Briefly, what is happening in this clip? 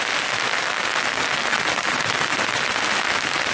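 Rain falling on a tarp overhead: a steady hiss with many separate drops ticking on the fabric.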